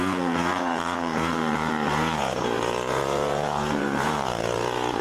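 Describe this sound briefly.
Two-stroke Mobylette-type moped engine singing at high revs with a wavering pitch.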